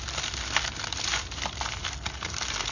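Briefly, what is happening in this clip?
Packaging wrap being crumpled and handled off-camera, a continuous irregular crinkling and crackling.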